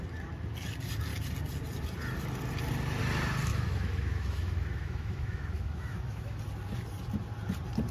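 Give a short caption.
Large curved knife cutting and chopping through southern stingray flesh and cartilage on a wooden table, with scraping strokes.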